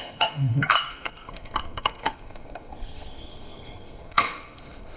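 Ceramic bowl and china plate clinking and knocking together as the bowl is turned over onto the plate to unmould a panna cotta: a few sharp clinks in the first second or so, a couple more in the middle, and the loudest about four and a half seconds in.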